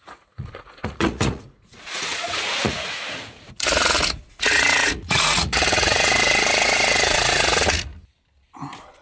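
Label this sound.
cordless drill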